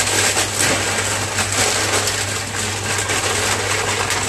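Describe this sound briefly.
A plastic instant-noodle packet crinkling and rustling, with small clicks and crackles as the noodles are handled, over a steady hiss and a low hum.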